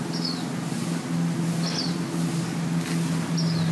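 A small bird chirping: a short, high, falling note repeated at uneven gaps of about a second to a second and a half, over a steady low hum.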